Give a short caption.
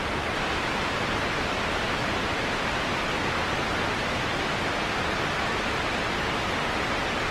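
Waterfall: a steady, even rush of falling water, with no separate splashes or other sounds standing out.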